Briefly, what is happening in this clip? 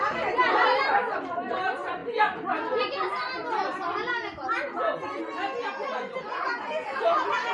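Several people talking at once: continuous, overlapping chatter with no single clear voice.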